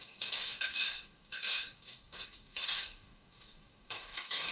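Crockery and cutlery clinking and scraping as they are handled on a kitchen table: a run of short, irregular clinks with brief pauses, some of them ringing slightly.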